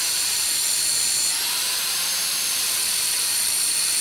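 Angle grinder cutting into a steel kingpin bushing: a loud, steady high whine over a grinding hiss, dipping slightly in pitch about one and a half seconds in. The bushing is all steel, copper-plated only inside, not bronze, and the grinder barely cuts it.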